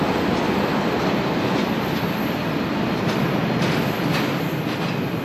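Boeing 777-300's twin turbofan engines at take-off thrust during climb-out: a steady, broad rumble that slowly fades as the airliner climbs away.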